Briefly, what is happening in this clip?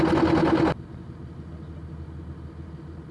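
Military armoured vehicle's diesel engine idling with a steady, even throb.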